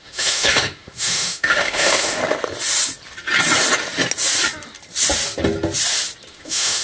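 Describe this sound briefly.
Short straw hand broom sweeping dusty ground.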